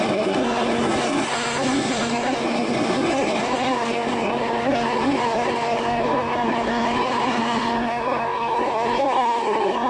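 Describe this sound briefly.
Passenger train passing close through a station, its wheels running and clattering on the rails.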